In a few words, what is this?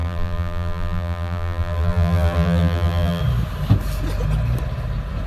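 diesel engine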